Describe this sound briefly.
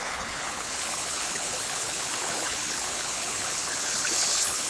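Shallow river rushing and gurgling over rocks in a steady wash.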